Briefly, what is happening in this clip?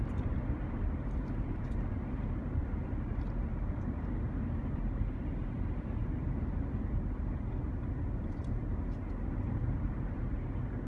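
Steady low road and engine rumble inside a moving car's cabin.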